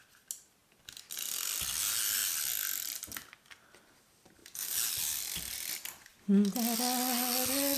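Glue tape runner drawn along a paper page edge, its gears ratcheting in a dry rasp over three long passes.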